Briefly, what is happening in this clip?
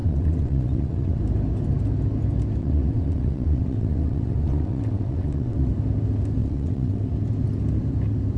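Steady cabin noise inside a Bombardier CRJ900 in the climb after take-off: a low drone with a steady hum from its two rear-mounted turbofan engines, mixed with the rush of air past the fuselage.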